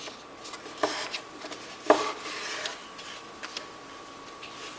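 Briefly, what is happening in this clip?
A sheet of origami paper being folded by hand on a tabletop: rustling and sharp crackles of the paper as fingers press and rub along the creases. The crackles are scattered, with a dense run of rustling a little past the two-thirds point.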